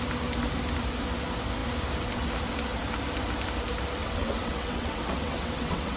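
Steady hiss and low hum of a running computer picked up by an open microphone, with a few faint mouse clicks.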